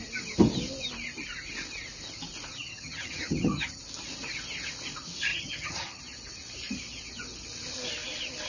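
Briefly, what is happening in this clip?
Chickens clucking and calling.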